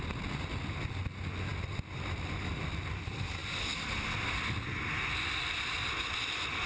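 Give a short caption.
Loud, steady freefall wind rushing over a skydiver's camera microphone. It is heavier and lower just after the exit from the aircraft door.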